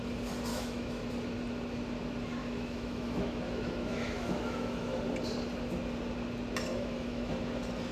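Eating at the table: a few short clicks of utensils against dishes over a steady low electrical hum.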